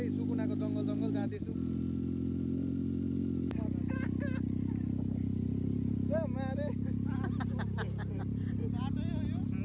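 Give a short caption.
Motorcycle engine running and revving as the bike is ridden.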